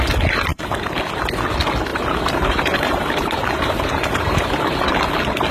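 Liquid bubbling and sizzling in a cooking pot, a steady crackly hiss broken by a brief dropout about half a second in.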